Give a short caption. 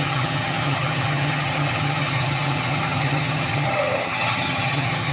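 Diesel engines of International Harvester 4366 and 4166 four-wheel-drive tractors running steadily under load while pulling chisel plows, a deep, even drone.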